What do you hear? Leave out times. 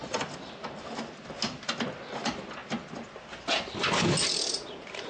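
Scattered clicks and knocks of a nut and hand tools being handled.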